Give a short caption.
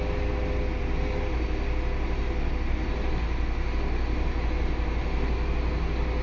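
Scania K280 city bus driving, heard from inside the rear of the passenger cabin: a steady low engine drone with road rumble.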